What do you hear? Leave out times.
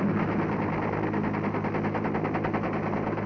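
UH-1 Huey helicopter in flight, heard from inside the cabin: a steady engine-and-rotor drone with a fast, even beat.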